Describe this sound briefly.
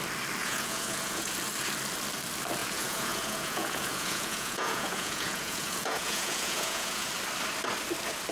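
Soft tofu and egg frying in oil in a nonstick pan.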